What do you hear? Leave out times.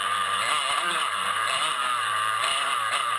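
Dirt bike engines revving hard and continuously, the pitch rising and falling over and over with the throttle.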